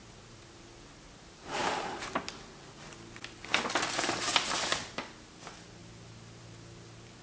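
A printed paper sheet rustling as it is handled and put down: a short rustle about one and a half seconds in and a longer one a couple of seconds later, with a few light taps.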